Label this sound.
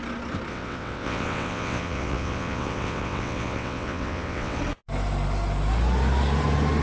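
engine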